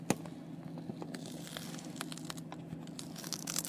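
Phone handling noise as the phone is turned around: scattered clicks and rubbing on the microphone, thickening into a crackling rustle near the end.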